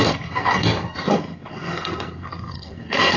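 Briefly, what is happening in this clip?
Close-up eating sounds: chewing and crunching of fried vegetable fritters (bakwan), with a fork and spoon scraping and clinking against the bowl as the fritters are cut up. Irregular sharp clinks and crunches with short pauses between.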